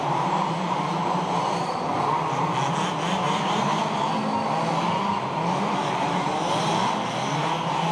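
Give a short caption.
Several 1/5-scale petrol RC buggies racing, their small two-stroke engines running and revving together, each rising and falling in pitch without a break.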